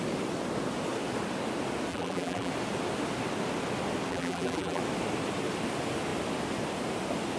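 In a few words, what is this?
creek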